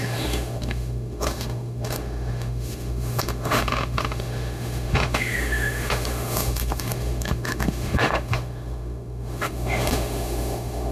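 Gloved hands handling a trading card and a rigid plastic top loader: soft scraping and small clicks and taps, with two short falling scrapes and one sharp tap about eight seconds in, over a steady low hum.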